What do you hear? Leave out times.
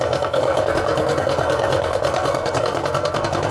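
2003 Yamaha 70TLR 70 hp two-stroke three-cylinder outboard running out of the water on a flushing hose.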